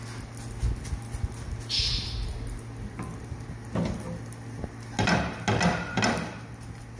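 A slotted metal spatula knocking and scraping against a nonstick frying pan as a chapati is turned, with three or four loud clatters close together about four and a half to six seconds in, and a single knock a little earlier.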